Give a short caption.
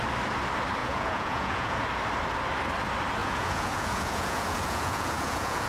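Steady, unbroken roar of jet airliners on landing, their engine noise blended with road traffic noise.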